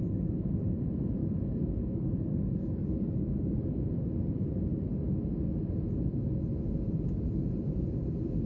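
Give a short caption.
Steady low roar of an Airbus A320's engines and rushing air, heard inside the passenger cabin in flight shortly after takeoff, with a faint steady hum over it.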